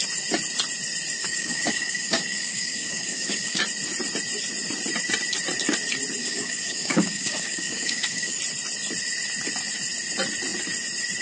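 Night chorus of crickets: a steady high-pitched chirring with a fine, rapid pulse. A few sharp clicks of dishes and hands at a table cut in now and then.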